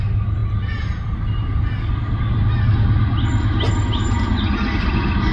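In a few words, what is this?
bird, train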